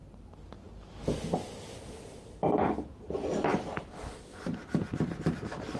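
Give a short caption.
Hand scraping and rubbing of the kit's small trimming tool over a black hot-melt knot filler set into oak, shaving the hardened excess flush with the wood.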